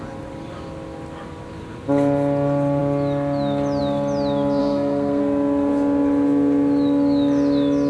Cerro Carcel, Valparaíso - Ship horns in the harbor of Valparaiso
Horns from various boats at the same time (probably for some event, an important boat leaving or arriving) recorded from Cerro Carcel (in front of the Ex Carcel) in Valparaiso, Chile. Sounds from the city in background.
Recorded in December 2018 by a Binaural Microphone Smart Ambeo Headset (Sennheiser) on an iPhone.
Date: 181207 at 17h20
GPS: -33.045410 -71.627216
7 December 2018, 17:20